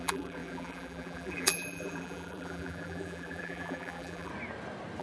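Busy city street sounds: a steady murmur of passers-by, two sharp clicks near the start, and one short bright metallic ding about one and a half seconds in that rings briefly and fades.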